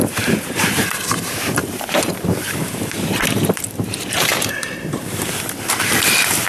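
Handling noises as a crappie is unhooked from a jig: clothing rustling with scattered sharp clicks and taps at irregular intervals.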